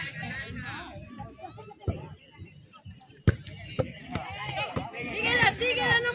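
Players and spectators calling and shouting around a football pitch, the voices growing louder near the end, with a few sharp knocks, the loudest about three and a half seconds in.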